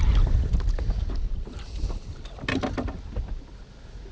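Wind buffeting the microphone over water lapping against a boat, loudest at the start and easing off, with a brief louder burst of noise a little under three seconds in.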